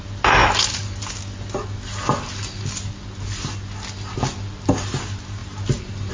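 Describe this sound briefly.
Hands mixing and kneading maida dough in a glass bowl: irregular soft knocks and rubs of dough and fingers against the glass.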